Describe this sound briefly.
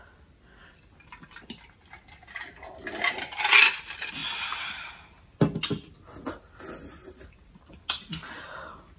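Hard breathing and air blown out through the lips in hissy bursts, from a mouth burning after very spicy noodles, with a few light clicks in between.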